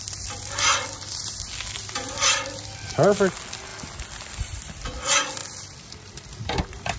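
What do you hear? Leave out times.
Fried eggs sizzling on a Blackstone 28-inch steel flat-top griddle, with about five loud scrapes of a metal spatula sliding across the griddle plate as the eggs are worked loose and flipped.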